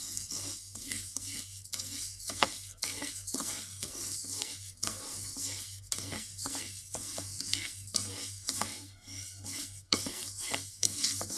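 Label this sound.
stirring rice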